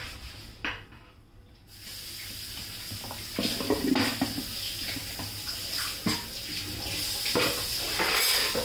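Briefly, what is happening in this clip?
Rice boiling in an earthen clay pot, a steady bubbling hiss, with the clay lid and pot knocking and clinking sharply several times as they are handled.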